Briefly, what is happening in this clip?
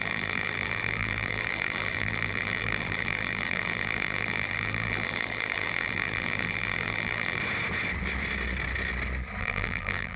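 Champ kart's small engine running at low revs, heard close up from a camera mounted on the kart.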